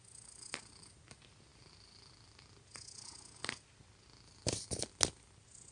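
Domestic cat purring quietly and steadily while kneading a soft blanket. Its paws make scratchy rustles every few seconds, and a few sharp clicks come in a cluster about three-quarters of the way in as the claws catch in the fabric.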